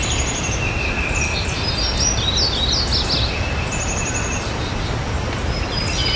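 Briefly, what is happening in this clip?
Many small birds chirping and twittering in fast, overlapping trills.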